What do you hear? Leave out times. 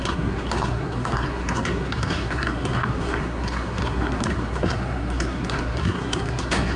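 An old dog crunching and chewing dry kibble out of a ceramic bowl, with many small, irregular crunches and clicks.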